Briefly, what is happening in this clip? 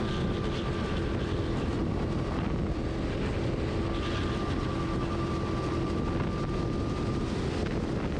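Go-kart engine running hard, heard from onboard the kart, its note rising and falling as it accelerates along the straights and slows for the corners.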